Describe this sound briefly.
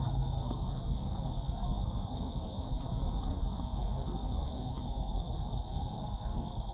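Insects trilling steadily in a continuous high chorus, over a low rumble and a few faint ticks.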